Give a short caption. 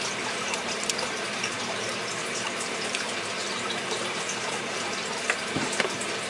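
Steady running water with a faint hum under it, broken now and then by a few sharp clicks.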